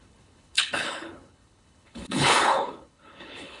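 Fabric rustling as a quarter-zip pullover is pulled on over the head: a short swish a little under a second in, then a longer, louder swish around two and a half seconds.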